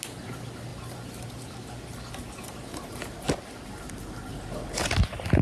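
A few isolated sharp clicks, then a cluster of loud thumps and knocks near the end, from the phone being handled and swung.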